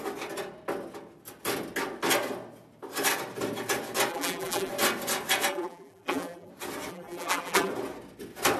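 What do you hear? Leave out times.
Rapid back-and-forth strokes of a hand tool scraping and rubbing old sealer off the sheet-metal inner panel of a pickup door. The strokes come in runs with brief pauses between them.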